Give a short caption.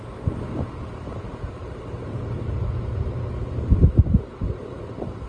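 Arno VR40 Ambience table fan running with its blades spinning: a steady low hum and rumble of the motor and moving air.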